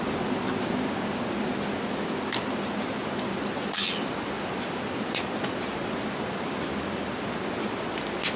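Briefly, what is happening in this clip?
Olympus OM20 35mm film SLR being handled as its hinged back door is unlatched, swung open and shut again.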